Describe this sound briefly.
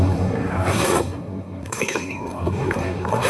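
Close-miked eating sounds.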